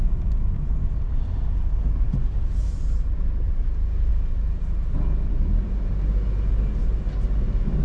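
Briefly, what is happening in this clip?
Steady low rumble of a car driving slowly, heard from inside its cabin.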